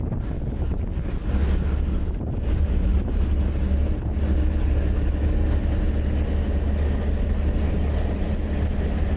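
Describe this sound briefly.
Diesel bus engine running under way, heard from inside the driver's cabin: a loud, steady deep rumble with constant small rattles from the body and fittings and a thin high whine above it.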